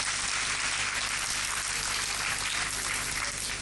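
Audience applauding in a club hall, the clapping thinning out and dying away toward the end, over a low steady hum.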